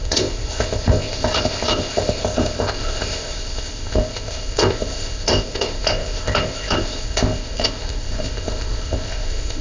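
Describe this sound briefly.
A steel spoon stirring and scraping mutton, onions and spices frying in oil in a stainless steel pressure cooker.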